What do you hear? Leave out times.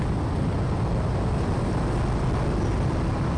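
Steady low rumble of a moving motorbike and the wind on it, riding in dense scooter and car traffic.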